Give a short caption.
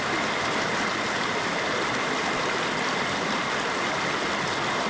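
Shallow rocky river running over stones in a riffle: a steady rush of water that stays even throughout.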